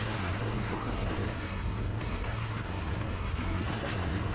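Steady wind and water noise by the sea, with a few faint brief splashes or knocks and a low rumble underneath.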